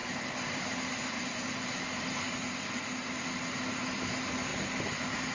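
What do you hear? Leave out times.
Helicopter turbines and rotors running on a ship's flight deck, a loud steady noise with a thin high whine.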